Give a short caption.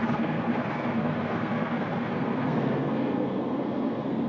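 Heavy diesel bus engine running steadily.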